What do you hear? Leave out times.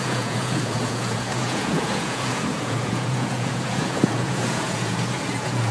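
Boat engine running steadily with a low hum while under way, with wind and water rushing past the hull.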